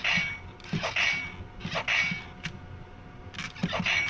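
The arm-swinging action mechanism of a 12-inch talking Archer action figure being worked by hand, giving four short plastic mechanical bursts about one a second.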